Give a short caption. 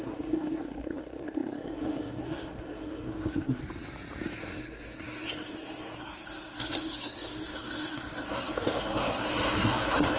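Surron Ultra Bee electric dirt bike's motor whining, its pitch rising and falling as it rides the dirt trail.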